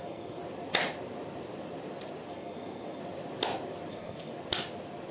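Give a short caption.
Sharp taps and clicks from a tarot deck being handled as the next card is drawn.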